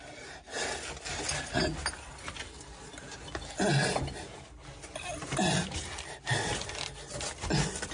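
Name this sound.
breathing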